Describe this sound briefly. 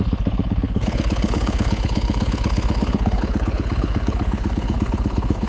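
Yamaha YZ450F's 450 cc four-stroke single-cylinder engine, first idling evenly.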